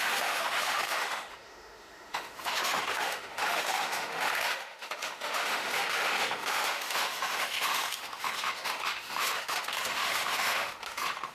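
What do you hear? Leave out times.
Plastic housing parts of a Canon Pixma MG3550 inkjet printer clattering, clicking and cracking as they are handled and pried apart by hand. The rapid clicks come in long busy stretches.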